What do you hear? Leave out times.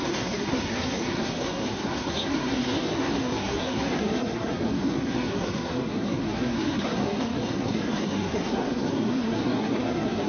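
Loaded freight cars of a long mixed manifest train rolling steadily past close by.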